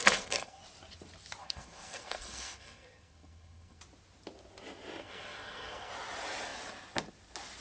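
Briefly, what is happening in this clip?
A leather hide being handled and cut.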